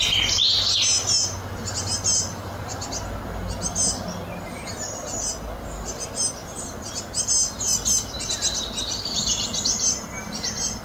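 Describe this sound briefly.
Outdoor ambience of small birds chirping and calling repeatedly in high, short phrases, over a low steady hum.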